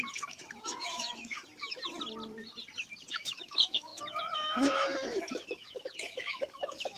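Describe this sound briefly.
A flock of free-range village chickens clucking and calling while they feed, with many short overlapping calls.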